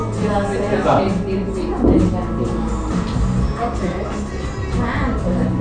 café silvia, linz-kleinmünchen